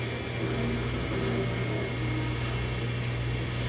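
Steady low electrical hum with a constant hiss, and no distinct event.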